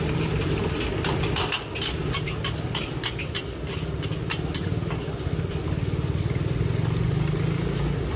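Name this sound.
engine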